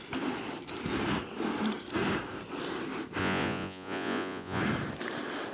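Scuffling on a rug during a struggle: clothing and tactical vests and gear rustling and rubbing in irregular bursts, with no words.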